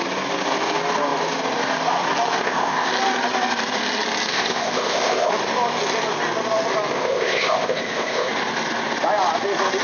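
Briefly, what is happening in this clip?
Engines of banger racing cars running and revving on the track, under continuous talk and chatter from spectators close by.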